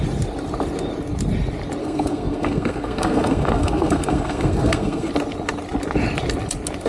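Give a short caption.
Mountain bike descending a dirt singletrack: tyres rolling over the dirt with rattles and sharp knocks from the bike over bumps, under a steady rush of wind on the microphone.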